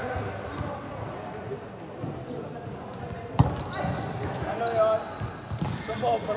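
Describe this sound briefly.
Volleyball rally in a large sports hall.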